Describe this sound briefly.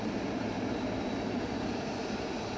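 Boeing 747-400F's four jet engines running steadily at taxi power, a loud whine with several steady high tones.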